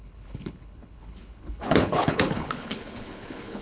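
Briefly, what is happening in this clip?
A few light knocks of packing.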